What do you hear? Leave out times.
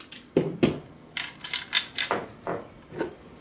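Metal clicks and clinks of a PanaVise circuit board holder's arms, slide pieces and knobs being handled and fitted together by hand.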